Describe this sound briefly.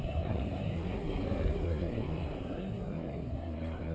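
Airflow rushing over the camera microphone of a paraglider in flight.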